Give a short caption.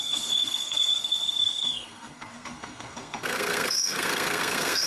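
Small steam whistles on toy live steam engines blowing.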